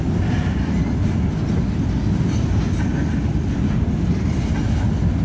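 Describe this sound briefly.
A freight train rolling past with a steady rumble and wheel clatter.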